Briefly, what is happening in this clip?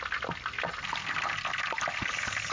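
Wooden pestle knocking in a wooden mortar, a run of sharp knocks.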